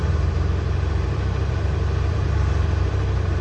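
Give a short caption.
Off-road vehicle's engine running at steady low revs as it crawls along a rough dirt forest track.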